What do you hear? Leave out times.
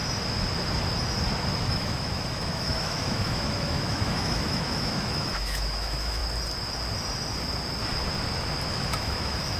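Insects shrilling in one steady high-pitched drone, with a low background hum.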